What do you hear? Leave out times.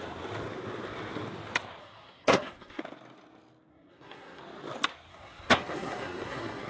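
Skateboard wheels rolling on concrete, broken up again and again by sharp clacks of the tail popping and the board landing or slapping down on the ground.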